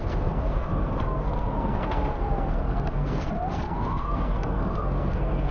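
Emergency-vehicle siren wailing, one slow downward sweep and then, about three seconds in, a sweep back up, over a steady din of street and engine noise.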